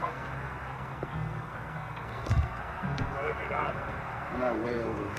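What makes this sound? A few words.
golf club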